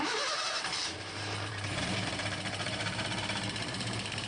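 Datsun A12 four-cylinder engine with a single-injector throttle-body EFI conversion starting on the key: it catches at once, flares briefly, and settles to a steady idle about a second in. Over the idle a fast, light ticking comes from the fuel injector.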